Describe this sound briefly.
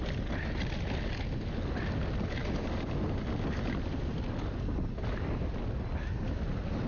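Mountain bike riding down a rough dirt trail: wind rushes over the microphone and the tyres rumble on the ground, with frequent small knocks and rattles from the bike.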